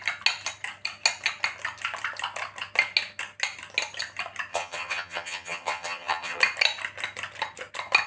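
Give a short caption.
Eggs being beaten by hand with a metal utensil in a glass bowl: the utensil clinks and taps against the glass. A few scattered taps and one sharp knock come first.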